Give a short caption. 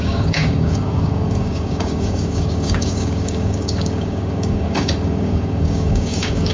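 Hands rubbing spice seasoning into raw chicken skin: soft wet squishing with a few light clicks.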